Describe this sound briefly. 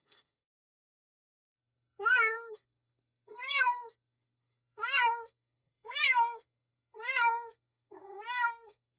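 Domestic cat meows, one after another.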